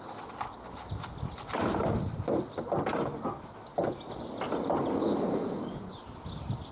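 Hammer tapping on PVC trim boards at a conservatory roof edge: about five sharp knocks at uneven intervals.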